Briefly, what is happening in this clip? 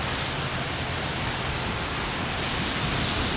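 Steady storm noise of wind and rain, an even hiss.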